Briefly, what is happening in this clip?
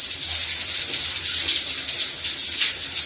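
Shower running: water spraying steadily from the shower head.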